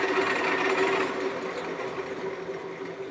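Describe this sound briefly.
Metal lathe running.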